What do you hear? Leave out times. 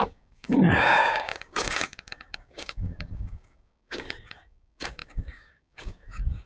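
Rustling, crackling and short clicks and taps as a landing net holding a fish is handled.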